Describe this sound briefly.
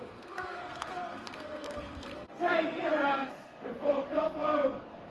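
Football crowd in a stadium stand chanting and singing in phrases over a steady background murmur, ending in one long shouted call that falls in pitch.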